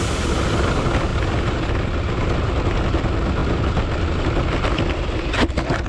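Onboard rumble of a 1:10 scale RC car driving fast over rough, gravelly pavement, with tyre and chassis vibration picked up by its mounted camera. A few sharp knocks come in the last second as the car lurches and tips.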